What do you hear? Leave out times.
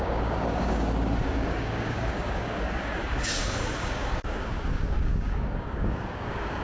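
Road traffic heard from a moving car: a steady low rumble of engines and tyres.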